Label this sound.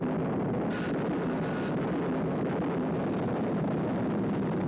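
jet engine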